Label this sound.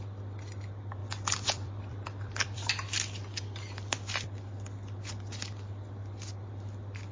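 plastic container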